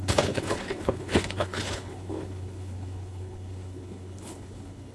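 A sneaker and its cardboard shoebox being handled: several light knocks and rustles in the first two seconds, then a steady low hum.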